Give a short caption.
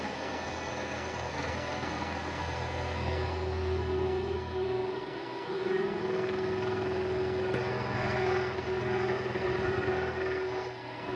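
Vertical milling machine running steadily with a constant high whine, working on a Model T driveshaft.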